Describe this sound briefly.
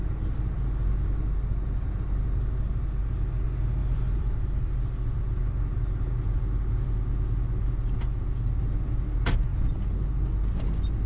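Mercedes Actros truck's diesel engine running steadily as the truck rolls slowly, heard from inside the cab as a deep, continuous drone, with a few isolated sharp clicks.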